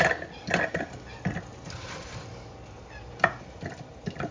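Apple slices dropped by hand into the plastic bowl of a small Ninja food chopper, which is not running: a string of light, irregular knocks as each piece lands.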